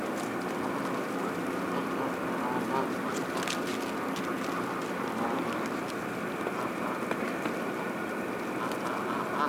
Roy H. Park School of Communications, Ithaca, NY, USA - Geese on ice
Geese walking on ice whilst pecking the ground for food. Constant HVAC drone is audible, along with occasional goose honks, wing flapping, truck sounds and human voices.
Recorded with a Sennheiser ME 66
Tompkins County, New York, United States, February 2021